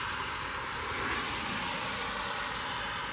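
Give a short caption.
Traffic passing on a wet road.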